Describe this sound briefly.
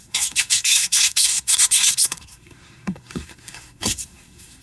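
Metal pry bar working in saw cuts in spray foam insulation, scraping and crunching against the foam in irregular bursts as it levers it loose.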